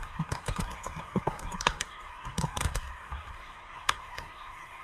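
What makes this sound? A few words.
clicking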